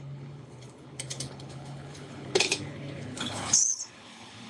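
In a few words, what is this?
metal clinks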